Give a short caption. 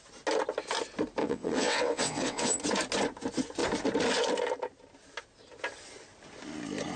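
Hands rummaging through a heap of old spare parts: small metal pieces clinking and scraping against each other.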